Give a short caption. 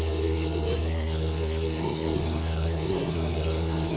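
Single-engine Cessna's piston engine and propeller, heard inside the cabin.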